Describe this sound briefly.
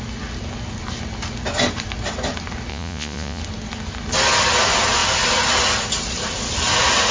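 Food sizzling in hot oil in a pan.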